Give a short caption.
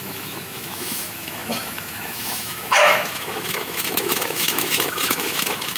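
Ridden horse moving on sand arena footing, its hoofbeats loudest as it passes close.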